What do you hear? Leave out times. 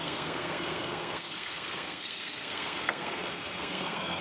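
Bakery cooling conveyor running: a steady mechanical hum and rumble from its belts and drives, with a few faint steady tones and occasional light knocks.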